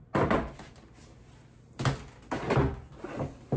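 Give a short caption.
Footsteps approaching at a steady walking pace.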